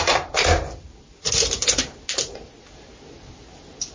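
Hard plastic clattering as a plastic citrus juicer is handled and set down on a glass cooktop: a quick run of sharp taps in the first second, a brief scraping rustle, then two sharp clicks a little after two seconds in.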